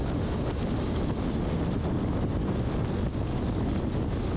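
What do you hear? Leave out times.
Racing go-kart engine running hard on track, a loud continuous drone heard onboard, with wind buffeting the microphone.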